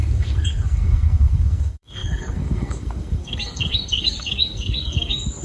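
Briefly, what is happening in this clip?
Wind rumbling on the microphone in open grassland.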